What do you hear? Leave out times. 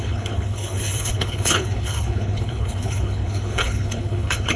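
A kitchen knife slicing through soft steamed chana dal pitha and tapping against a stainless steel plate: a few light, sharp clicks at uneven intervals over a steady low hum.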